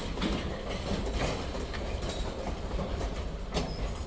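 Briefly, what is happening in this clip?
Freight train of loaded centerbeam flatcars rolling by: a steady rumble of steel wheels on rail.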